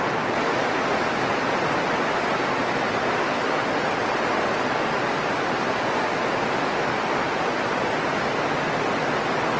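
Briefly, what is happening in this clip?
Heavy rain pouring steadily as an even hiss.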